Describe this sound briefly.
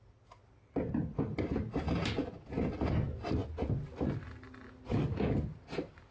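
Lewmar stainless steel round portlight being pushed and worked by hand into a rough-cut hole in a fibreglass cabin side, which is too tight for it yet. The metal frame makes repeated knocks and bumps against the fibreglass.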